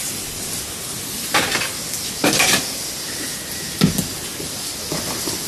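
A few short knocks and rustles over a faint steady hiss, the loudest a sharp knock about three and a half seconds in: a person shifting about and handling things on an earthen floor.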